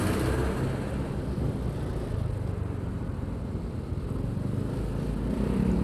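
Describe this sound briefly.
Onboard sound of a motorcycle riding in traffic: its engine running steadily under road and wind noise, among large trucks.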